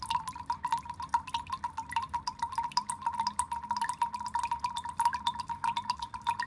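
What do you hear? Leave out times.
Water dripping in a fast, continuous patter of small drops, with a low rumble underneath.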